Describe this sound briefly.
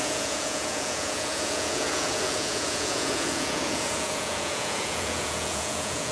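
Two high-pressure washer jets spraying steadily onto motorcycles and wet pavement: a loud, even hiss with a faint steady hum underneath.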